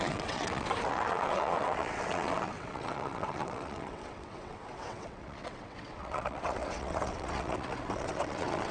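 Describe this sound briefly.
Skateboard wheels rolling on city asphalt amid street traffic.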